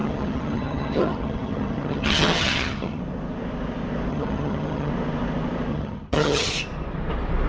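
Semi-truck's diesel engine running at low speed, with two short hisses of air from the air brakes, about two and six seconds in.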